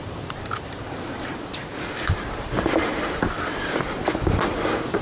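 Footsteps climbing stone steps: irregular scuffs, taps and heavier thumps, a few a second, starting about one and a half seconds in.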